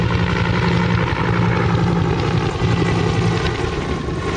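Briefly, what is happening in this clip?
Bell UH-1 'Huey' helicopter in flight, its two-blade main rotor beating steadily over the turbine. The sound shifts slowly in pitch as the helicopter moves across the sky.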